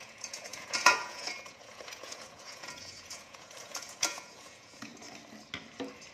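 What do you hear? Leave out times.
Rice-field crabs in a metal pot, their shells and legs scraping and clicking against each other and the pot.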